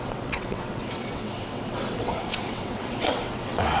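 Metal chopsticks clicking against a small ceramic bowl while eating, several light clicks with a sharper one about three seconds in. Near the end comes a short wet rustle as squid strands are lifted out of the cold soup.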